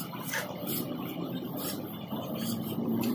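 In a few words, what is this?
vehicle engine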